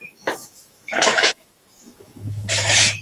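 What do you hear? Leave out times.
Four short, faint noises from open microphones on a video call, each cutting in and out abruptly. A low hum sits under the third one.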